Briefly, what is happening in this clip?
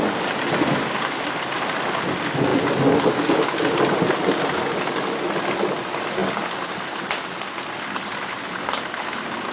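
Steady rain.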